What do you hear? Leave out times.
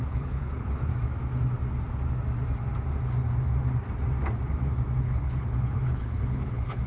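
Small boat's engine idling steadily.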